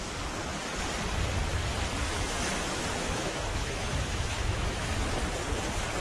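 Small waves breaking and washing in shallow surf over a sandy shore, a steady rushing hiss, with wind rumbling on the microphone.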